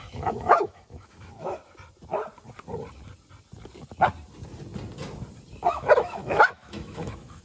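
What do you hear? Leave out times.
American Bully dog barking hard and repeatedly in short barks at a person holding out a gloved hand: a young dog starting to show guarding aggression.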